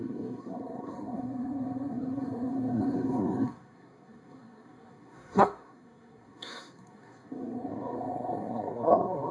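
Dog growling low and steadily, stopping for about four seconds midway, when one loud, sharp, very short sound comes, then growling steadily again.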